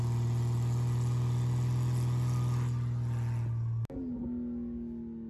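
1996 Jeep Cherokee Sport's 4.0-litre straight-six driving at a steady speed, a loud even drone with wind and tyre noise rushing past. The sound breaks off sharply about four seconds in; then, heard from inside the cab, the engine note falls steadily in pitch as the Jeep slows.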